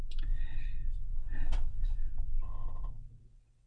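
Handling noise as a painted plastic model aircraft is lifted and moved up close: a low rumble lasting about three seconds, with a few light clicks, dying away near the end.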